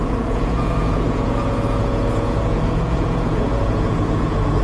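Shantui SR12-5 vibratory soil roller's Weichai diesel engine running steadily as the roller drives along, heard from inside the cab, with the drum vibration switched off.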